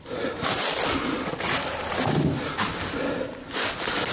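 Footsteps crunching and rustling through dry fallen leaves, in irregular steps.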